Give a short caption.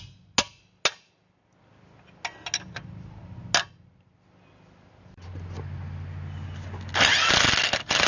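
A series of sharp metal strikes as a sledgehammer hits a lug wrench set on a seized, rusted lug nut of a truck's dual wheel.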